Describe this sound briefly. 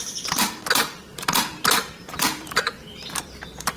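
Plastic hour button on a Thomas & Friends toy clock pressed repeatedly to step the hour hand forward.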